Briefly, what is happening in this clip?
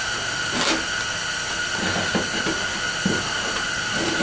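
Small parts being handled by hand on a Jeep's hood and fender: scattered clicks, taps and rustles.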